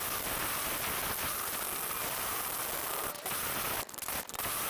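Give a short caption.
Small RC car rolling fast over pavement, picked up by the camera riding on it: a steady, dense rushing and crackling noise of tyres and grit.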